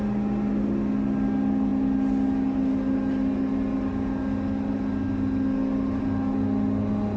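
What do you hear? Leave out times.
Ship's crane machinery running with a steady, loud hum made of a few fixed tones while it hoists a suspended steel plate out of the hold.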